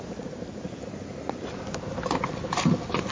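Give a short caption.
Wood fire crackling and snapping under a cooking pot.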